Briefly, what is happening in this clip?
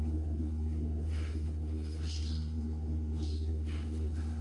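A steady low hum, with faint scattered rustles and ticks as yarn ends are tied off and threaded with a needle, and a few faint high chirps.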